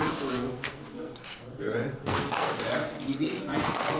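Mostly speech: a man's voice talking in short phrases.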